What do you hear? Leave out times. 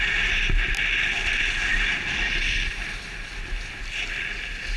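Skis sliding and carving on packed snow.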